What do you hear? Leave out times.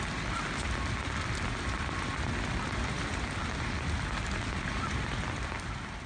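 Steady rain falling on garden foliage, an even patter with scattered drop ticks.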